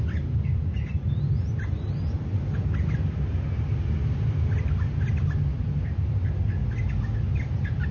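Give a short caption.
Caged yellow-vented bulbul giving scattered short chirps.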